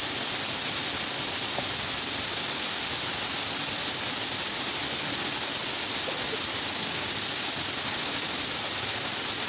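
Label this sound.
waterfall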